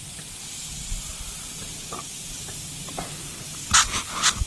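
Steady background hiss, then a cluster of sharp knocks and rubbing bumps from about three and a half seconds in as a hand brushes and grips the camera.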